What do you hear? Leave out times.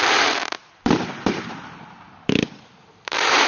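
A Cutting Edge 'CE DC' 500-gram, 30-shot firework cake firing volleys of silver-tailed shells and sparkling mines.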